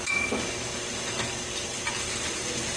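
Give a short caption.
Foam being pushed across a wooden tabletop through the heated 32-gauge nichrome wire of a homemade hot-wire cutter: mostly quiet.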